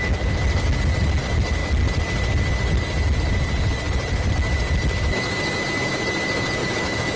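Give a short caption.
Attack helicopter in flight: a steady high turbine whine over continuous rotor and engine noise.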